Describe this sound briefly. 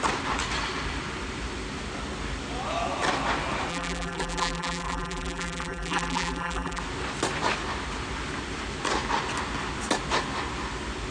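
Tennis rally.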